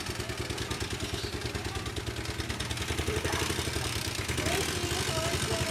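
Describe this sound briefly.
Small single-cylinder engine of a three-wheeled cargo motorbike idling with a rapid, even pulse.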